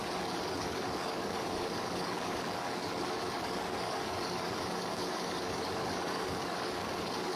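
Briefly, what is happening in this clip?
Steady engine noise heard on board the aircraft filming from above: a constant, unchanging hum with a strong hiss.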